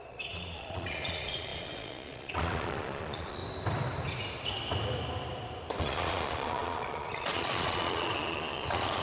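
Badminton doubles rally: rackets smacking the shuttlecock about every one to two seconds, with shoes squeaking on the court mat between shots, echoing in a large hall.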